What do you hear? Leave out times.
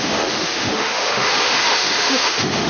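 Snow tube sliding down a packed snow run, giving a steady rushing hiss of the tube over the snow, mixed with wind buffeting the microphone.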